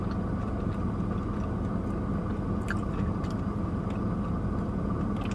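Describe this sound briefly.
Steady hum of a car running while parked, heard from inside the cabin, with a few soft sips and mouth clicks from drinking soda through a straw.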